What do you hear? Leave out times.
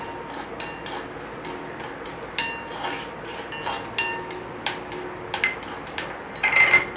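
Perforated steel ladle scraping and clinking against an iron kadai, stirring coriander seeds, cumin and chana dal as they dry-roast.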